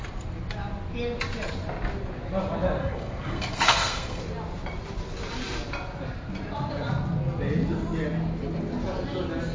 新興村, Chihshang Township - In the restaurant
In the restaurant
7 September 2014, 12:43